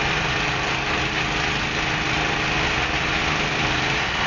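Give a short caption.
Small stationary engine running steadily as it drives a drilling rig.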